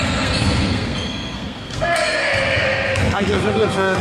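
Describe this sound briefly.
Basketball bouncing on a hardwood gym floor during play, with players' shouts and calls ringing in the echoing sports hall.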